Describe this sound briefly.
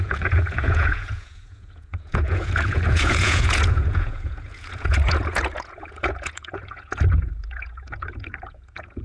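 Water rushing and spraying against a board-mounted action camera as a kiteboard planes over choppy water, with wind buffeting the microphone.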